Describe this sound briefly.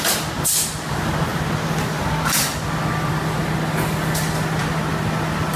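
Workshop room noise: a steady low hum under an even hiss.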